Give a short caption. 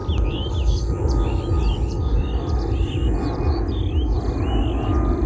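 Steady low rumble of a jet airliner passing high overhead.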